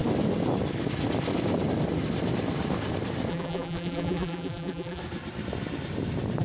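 Helicopter flying overhead with a water bucket slung beneath it, its rotor noise steady and loud, easing off slightly around four to six seconds in, with some wind on the microphone.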